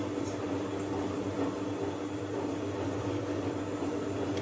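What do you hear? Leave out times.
Steady mechanical hum of a kitchen appliance, with three sharp knife taps on a wooden cutting board as a bamboo shoot is sliced.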